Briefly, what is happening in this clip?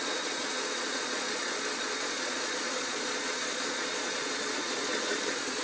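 Handheld power drill boring a hole through a thin-walled steel frame tube, running steadily.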